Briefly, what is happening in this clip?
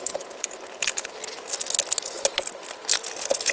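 Clear plastic blister tray and cardboard box insert being handled and pulled out of a toy box.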